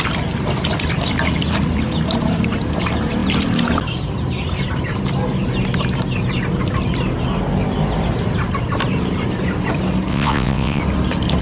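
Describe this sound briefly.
Hands swishing and rubbing vegetables (long beans, eggplant, pumpkin) in a steel bowl of water, making a run of small splashes and clicks. Chickens cluck in the background.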